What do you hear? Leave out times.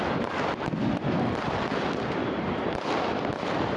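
Fireworks and firecrackers going off nonstop, a dense rapid crackle of many sharp bangs overlapping with no pause.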